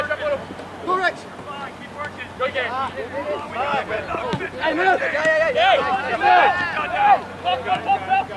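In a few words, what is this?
voices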